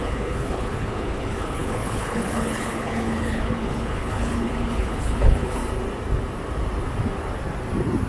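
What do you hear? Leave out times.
City street traffic: cars passing along the road, with a steady low rumble.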